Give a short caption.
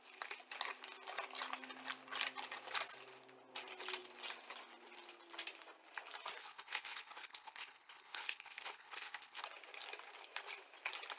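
Clear plastic bag crinkling and grey styrene model-kit sprues clicking against each other as they are handled and pulled from the bag, in many quick irregular crackles.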